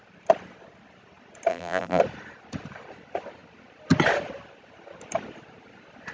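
Irregular clicks of a computer mouse and keyboard while working in software, a few single clicks and a quick cluster, with one heavier knock about four seconds in.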